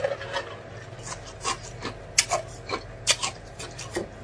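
A man drinking from a glass: faint short clicks and sips, scattered about half a second to a second apart.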